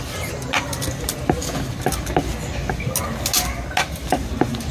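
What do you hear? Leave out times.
Rolling pin tapping and clicking against a round wooden rolling board as dough is rolled out.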